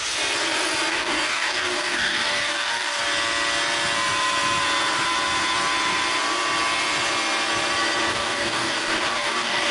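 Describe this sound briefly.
Handheld angle grinder with a cutting disc cutting through a sheet-metal panel, a steady loud whine and grinding.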